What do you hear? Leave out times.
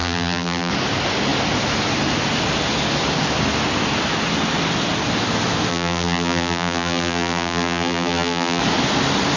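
Steady city road traffic: car tyres hissing on a wet road with engines humming underneath, swelling now and then as vehicles pass.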